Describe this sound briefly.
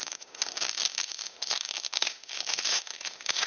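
A Panini Contenders hockey card pack wrapper being torn open and crinkled by hand.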